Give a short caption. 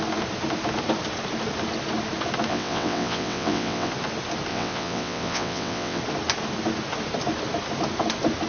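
Rain running off the roof, making a steady rattling patter with scattered sharp ticks.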